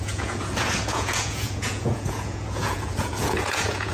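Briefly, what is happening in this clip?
Plastic treat pouches crinkling and rustling as they are handled in a cardboard box, with scattered light knocks.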